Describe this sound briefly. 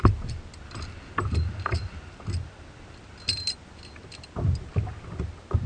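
An anchor and its rope being handled aboard a plastic sit-on-top kayak: irregular knocks and bumps against the hull with light clinking ticks, over water slapping.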